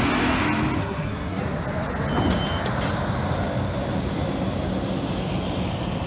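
Street traffic: steady road noise of passing vehicles, with a short high-pitched beep about two seconds in.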